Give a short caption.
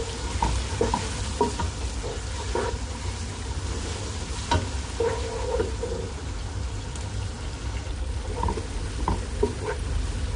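Sliced onion with chopped ginger and garlic sizzling in hot oil over medium heat, stirred with a wooden spatula that scrapes and knocks against the pot now and then.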